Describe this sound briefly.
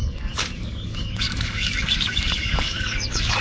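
Wind rumbling on the microphone, with small birds chirping and trilling.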